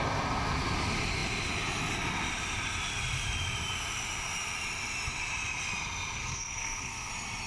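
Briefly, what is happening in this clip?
F/A-18 jet engines running at high power, a loud steady roar.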